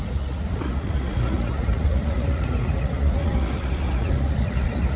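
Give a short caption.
A steady low outdoor rumble with a faint hum in it.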